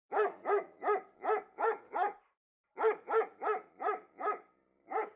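A dog barking, about three barks a second, in two runs of six or seven barks with a short pause between, stopping near the end.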